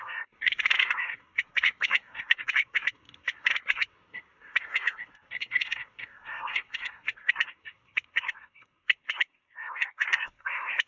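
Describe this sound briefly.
Quail calling.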